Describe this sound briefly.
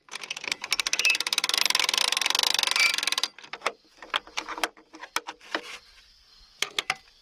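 Boat trailer hand winch.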